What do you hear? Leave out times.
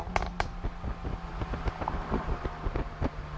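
2017 Ford Focus RS's turbocharged 2.3-litre EcoBoost four-cylinder exhaust, heard at the rear bumper, accelerating hard through the gears in four runs: each run is two rising sweeps broken by upshifts, with steady cruising between runs and short sharp cracks around some gear changes.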